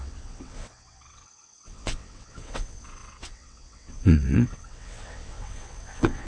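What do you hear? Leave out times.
Scattered knocks and taps from a wooden lacquered box being carried and set down on a table.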